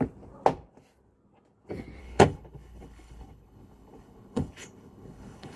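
Plastic clips of a BMW E90 rear door trim panel snapping and knocking into the door as the panel is pressed on. A handful of sharp knocks, the loudest about two and a half seconds in.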